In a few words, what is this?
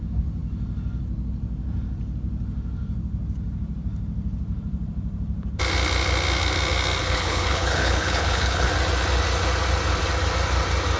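water jetter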